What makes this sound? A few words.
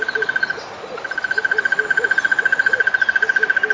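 crested barbet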